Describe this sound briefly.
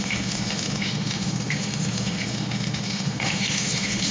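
Hot oil sizzling steadily in a clay kadai as urad dal and mustard seeds fry for a tempering.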